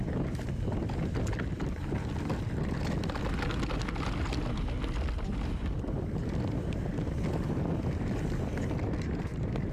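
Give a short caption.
Wind buffeting an action camera's microphone and the tyres of a Trek Remedy full-suspension mountain bike rumbling over a dirt singletrack on a fast descent, as a steady loud rush.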